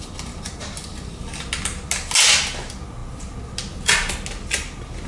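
Scattered sharp clicks and knocks of metal parts being handled and seated as a Suzuki TS185ER's carburetor is refitted by hand. The loudest is a knock a little under two and a half seconds in, with smaller clicks around it and a few more near the end.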